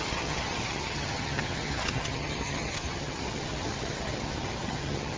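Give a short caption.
Steady rush of surf breaking on a sandy beach.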